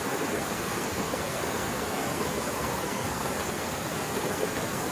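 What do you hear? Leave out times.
Mountain stream in spate after heavy rain, its water rushing fast and steadily with no let-up.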